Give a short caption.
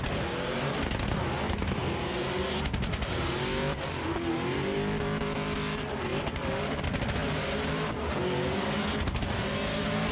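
Drift car doing donuts: its engine revs repeatedly, rising and falling in pitch, while the spinning rear tyres screech and skid.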